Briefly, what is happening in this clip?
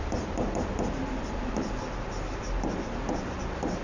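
A stylus writing on an interactive smart-board screen: a string of light, irregular taps and short scratches as words are handwritten.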